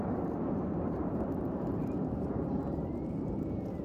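Jet aircraft flying a display overhead, a loud steady rushing roar.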